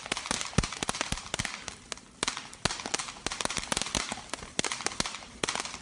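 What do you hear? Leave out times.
Ravi Kannan 'Tweet' mini crackling fountain firework burning: a steady hiss of the spark spray packed with rapid, irregular crackling pops.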